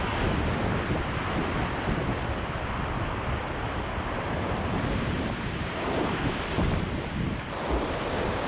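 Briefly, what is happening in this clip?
Whitewater of a river in flood rushing loudly around a kayak running the rapids, with water and wind buffeting the action camera's microphone.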